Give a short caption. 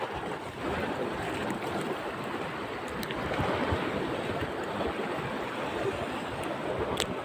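Sea waves washing against rocks.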